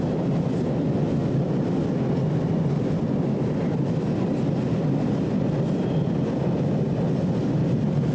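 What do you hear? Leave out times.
Freight train passing.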